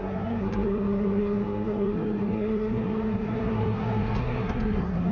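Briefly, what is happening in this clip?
Car engine pulling in one gear, heard from inside the cabin.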